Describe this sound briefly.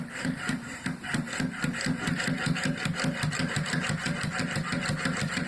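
Bassoon reed tip profiler worked by hand, its blade carriage pushed back and forth over the reed so that each stroke gives a short scraping shave of the cane.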